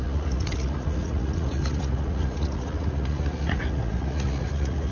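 Small clicks and scrapes of fishing pliers working a hook out of a freshly landed coho salmon, over a steady low background rumble.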